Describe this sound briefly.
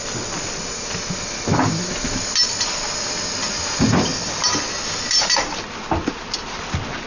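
Wooden beehive boxes and frames being set down and handled, giving a handful of separate knocks and clicks over a steady high hiss.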